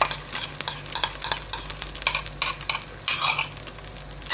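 Spoon scraping and clinking against a ceramic bowl as a beaten egg mixture is scraped out onto an appam in the pan: a run of short irregular clinks, a few a second, with a louder scrape near the end.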